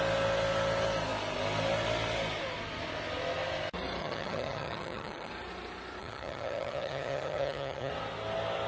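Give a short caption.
A motor vehicle engine revving, its pitch rising and falling repeatedly.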